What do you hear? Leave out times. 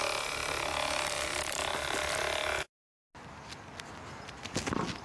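Small handheld electric appliance running steadily: a motor whine over a steady hiss.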